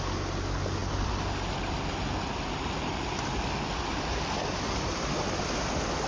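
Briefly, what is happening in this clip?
Creek water rushing over a small rocky drop, growing louder as the horse wades close beside it and easing off as the horse climbs out of the crossing.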